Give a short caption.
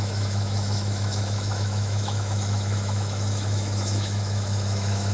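An engine running steadily with a constant low drone that grows slightly louder over the stretch.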